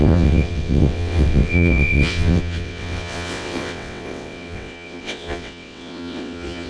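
Wind buffeting the microphone of a moving e-bike, a gusty low rumble that drops away about two and a half seconds in, leaving a quieter rustle with a few clicks and short high tones.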